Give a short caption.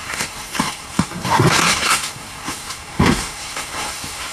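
Handling noises of a person moving about and handling gear inside a small ice-fishing shelter.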